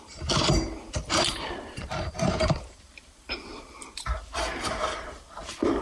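Handling noise as a tablet camera is set in position: a handful of faint, scattered clicks and knocks, the sharpest a little under a second in.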